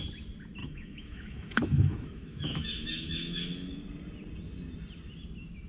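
Steady high-pitched insect drone from the riverbank, with a bird calling in two short runs of quick repeated chirps. A single knock about one and a half seconds in, the loudest sound.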